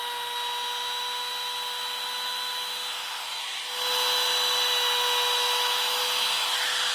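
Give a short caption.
Bosch compact trim router running with a steady high whine, its straight bit routing knife slots into a Jatoba (Brazilian cherry) board.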